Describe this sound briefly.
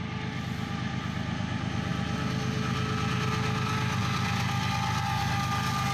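Diesel locomotives of a CSX freight train rumbling, with a steady whine on top, growing louder as the lead units approach and pass close by.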